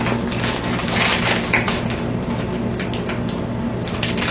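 Plastic snack wrappers crinkling and rustling as packets are rummaged through and picked up, in irregular crackles that are busiest a little over a second in.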